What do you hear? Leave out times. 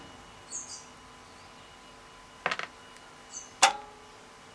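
Small metal parts of a rusty mower handle bracket being handled as its nut and washer come off the bolt.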